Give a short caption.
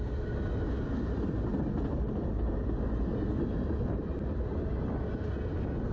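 Freight train cars rolling past at close range: a steady, loud rumble of steel wheels on the rails.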